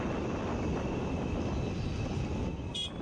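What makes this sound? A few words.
siren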